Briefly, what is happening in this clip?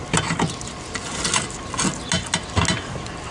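Hands working in a plastic bag of sliced marinade onion and over a wire grill basket of pork ribs: rustling with a few sharp clicks.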